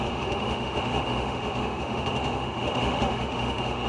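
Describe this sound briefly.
Snowmobile engine running steadily, close to the microphone.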